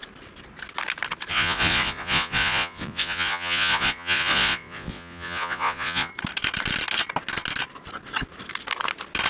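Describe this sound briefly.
A hammer tapping over and over on a socket and extension used as a driver, seating the block heater sleeve into the freeze plug hole of a tractor's engine block. Many sharp metallic taps come at an irregular pace, with metal scraping and clinking in between.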